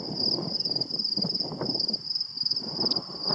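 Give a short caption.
Prairie wind gusting through tall grass and buffeting the microphone.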